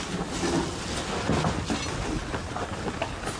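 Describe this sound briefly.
A chicken tractor, a low pen with plywood sides and a corrugated tin roof, dragged by a rope over grass and dirt: a steady scraping and rattle.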